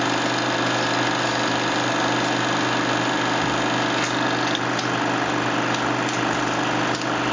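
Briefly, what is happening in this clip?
Loud, steady mechanical buzz and hum of 16mm film being run for playback.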